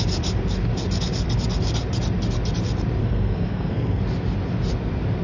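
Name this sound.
marker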